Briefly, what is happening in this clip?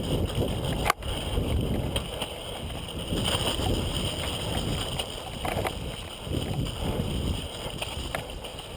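Mountain bike riding fast down a wet, muddy forest trail, heard through a GoPro: a steady rush of tyres on mud and wind on the microphone.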